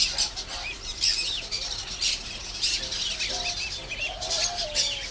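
Many small caged birds chirping and squawking: quick, high chirps overlapping throughout, with a steady low hum underneath.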